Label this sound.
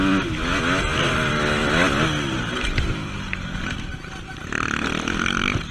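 dirt bike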